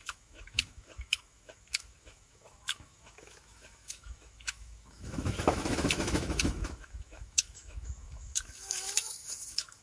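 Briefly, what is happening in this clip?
A person chewing juicy dekopon mandarin segments close to the microphone: many short wet clicks and smacks.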